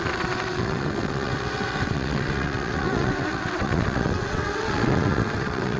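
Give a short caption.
Blade 200 QX quadcopter's four electric motors and propellers whining, heard through the onboard keychain camera's microphone, the pitch rising and falling with the throttle. Gusts of rushing wind noise come and go.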